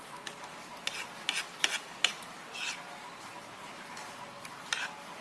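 Spoon and fork clinking against a plate while eating: a quick run of sharp clinks about a second in, a few more after, then a single clink near the end, over a steady background din.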